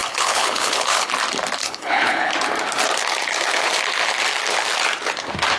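Plastic LEGO minifigure blind bags crinkling in the hands as they are handled and opened, a dense rapid crackle with a short lull near the end.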